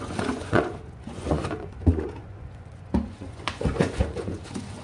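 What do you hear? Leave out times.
Bubble wrap crinkling and crackling irregularly as it is handled, with a few sharp clicks and knocks.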